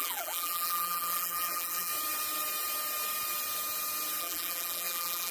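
Husqvarna 540i XP battery-powered top-handle chainsaw, in its economy (E) mode, cutting into hard, older pine. The motor's whine climbs quickly, sags once about half a second in as the chain bites, then holds at an even high pitch over the hiss of the chain in the wood, and winds down at the end.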